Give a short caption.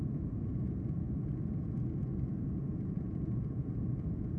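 Airbus A330-200's Rolls-Royce Trent 700 turbofan engines spooled up to takeoff thrust during the takeoff roll, heard inside the cabin over the wing.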